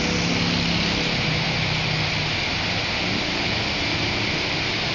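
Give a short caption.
Heavy rain pouring down onto corrugated metal roofs: a dense, steady hiss.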